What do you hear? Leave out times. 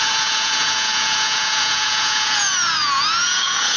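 Corded electric drill boring through a steel mounting plate into a wooden block.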